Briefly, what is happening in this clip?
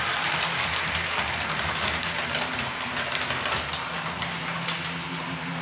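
H0-scale model of an SU46 diesel locomotive pulling one passenger coach along the layout track: a dense, fine crackle of small wheels rolling over the rails and rail joints.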